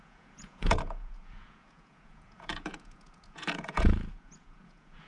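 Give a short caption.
Black-capped chickadee wings fluttering close by as birds fly onto and off the seed tray.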